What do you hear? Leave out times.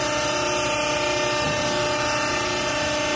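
Hydraulic power unit of a vertical clothes baler running with a steady hum.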